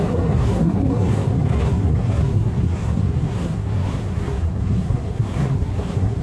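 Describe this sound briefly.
Wind buffeting the microphone over sea surf.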